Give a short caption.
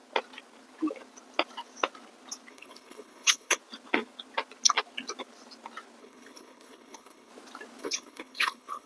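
Eating sounds: irregular, sharp mouth clicks and smacks of chewing, with the light crunch of fresh greens and rice being picked up by hand.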